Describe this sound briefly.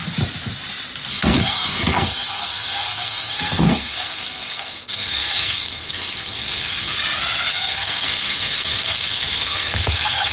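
Lego Technic rock crawler's two Power Functions XL drive motors and gear train whirring as it climbs over obstacles.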